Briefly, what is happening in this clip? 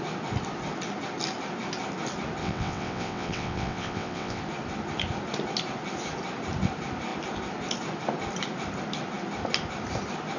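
Eating sounds: scattered soft clicks of chewing and mouth smacks, and fingers mixing rice on steel plates, over a steady background hiss.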